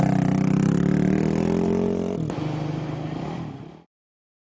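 Off-road race vehicle's engine running at a steady speed, fading away and cutting off about four seconds in, with a single click midway.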